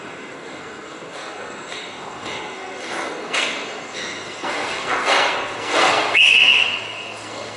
L'aquila, Portici quattro Cantoni - 2017-05-29 06-Portici 4 Cantoni